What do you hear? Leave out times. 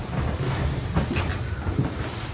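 Rustling and creaking as a person moves from lying to sitting on a padded exam table, with a few small knocks along the way.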